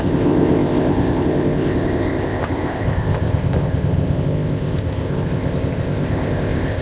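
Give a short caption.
Honda Beat scooter's small single-cylinder engine running at low riding speed.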